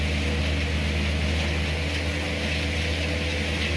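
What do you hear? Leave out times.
A large engine of heavy machinery running steadily and loudly.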